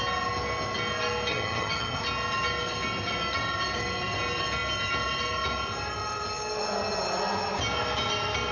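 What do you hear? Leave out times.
Temple bells and gongs ringing loudly and continuously for an aarti, a dense metallic clanging with steady ringing tones that does not let up.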